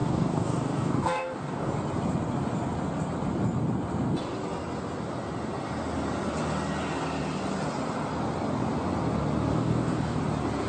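Big coach's engine running close by amid street traffic noise, with a short horn toot about a second in.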